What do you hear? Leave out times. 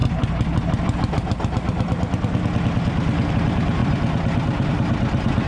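Ursus C45 tractor's single-cylinder two-stroke hot-bulb engine running under way, its exhaust beating in a fast, even rhythm of sharp pulses.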